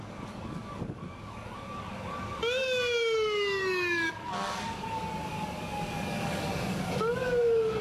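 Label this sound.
fire truck siren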